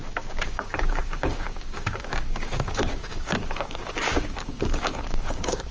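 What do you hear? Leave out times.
Irregular clicks, rustles and crinkles of hand handling: a taped wiring-harness bundle being pushed through a rubber grommet and the corrugated rubber boot being worked into place.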